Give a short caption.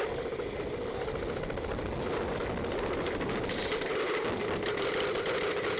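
Loud wind and movement rumble on a helmet-mounted camera as the wearer runs.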